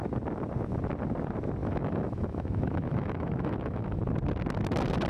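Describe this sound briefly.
Wind buffeting the microphone.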